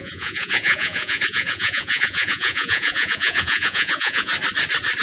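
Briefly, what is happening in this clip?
Onion being grated on a hand grater: quick, even rasping strokes of the vegetable against the grater's teeth.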